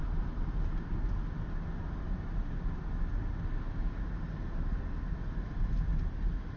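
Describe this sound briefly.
Steady low rumble of road and engine noise heard from inside a car's cabin while cruising on an expressway.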